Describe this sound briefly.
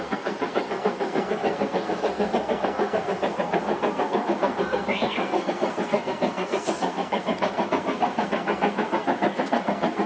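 JNR Class C11 steam tank locomotive working under steam as it approaches.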